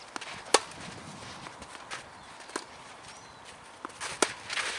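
Tennis ball being struck by rackets and bouncing on a clay court: a few sharp pops spread through, the loudest about three-quarters of a second in and again about four and a half seconds in, followed by a short hissing scrape on the clay.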